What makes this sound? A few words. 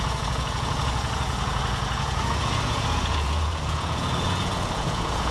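motorcycle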